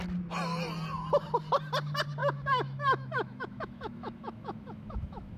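Twin-turbo Audi R8 V10 Plus engine winding down, its note falling steadily as the car slows after a full-throttle run. Over it comes a burst of laughter, about five short pulses a second, that fades away.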